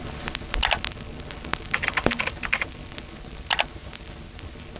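Computer keyboard typing: several short clusters of sharp keystroke clicks, with lighter single ticks scattered between them.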